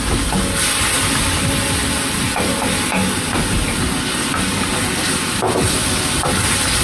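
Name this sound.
frying pan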